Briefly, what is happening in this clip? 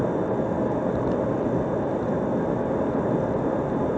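Steady road and engine noise of a car driving at highway speed, heard from inside the cabin: an even rumble and tyre hiss with a faint steady hum, unchanging throughout.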